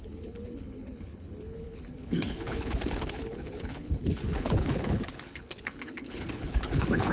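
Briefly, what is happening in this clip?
Domestic pigeons cooing steadily.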